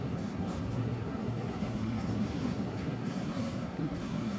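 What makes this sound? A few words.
marker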